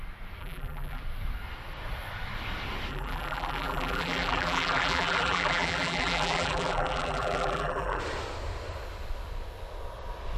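Airbus A320's turbofan engines as the jet comes in to land and passes by: jet noise swells, peaks about halfway through and fades away, over a low rumble.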